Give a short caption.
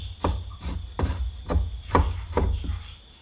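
A cleaver chopping long green beans on a round wooden chopping board.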